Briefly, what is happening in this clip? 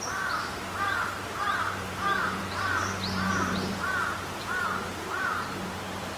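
Wild birds calling outdoors: two runs of about eight evenly repeated calls each, with short clusters of high chirps scattered throughout, over a steady low hum.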